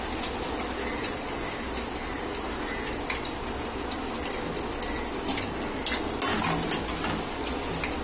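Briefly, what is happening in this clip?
Eggplant slices frying in hot oil with a steady sizzle, while a metal slotted spoon clinks and scrapes against the stainless steel kadai now and then as the fried pieces are scooped out.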